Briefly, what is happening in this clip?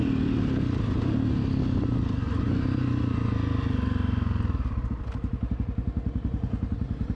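Honda CRF250F four-stroke single-cylinder dirt bike engine running under load, its revs rising and falling as it is ridden around a dirt track, with wind on the helmet microphone.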